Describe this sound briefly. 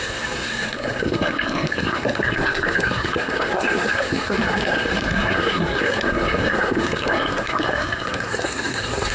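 Scuba breathing through a regulator, heard underwater.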